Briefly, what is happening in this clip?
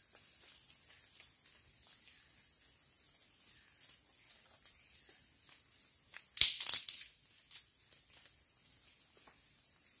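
Steady high-pitched drone of rainforest insects.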